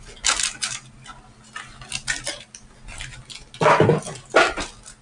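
Panini Contenders football blaster box being opened and its wrapped packs handled: scattered crinkles and taps of cardboard and plastic wrap, loudest around three and a half seconds in.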